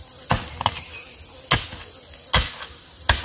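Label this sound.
pole strike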